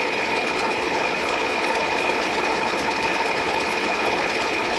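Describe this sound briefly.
8 mm movie projector running steadily, its motor whirring with the fast, even clatter of the film going through the gate.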